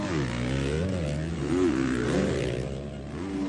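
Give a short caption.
Motocross bikes racing past, their engines revving up and down again and again as the riders work the throttle and shift gears.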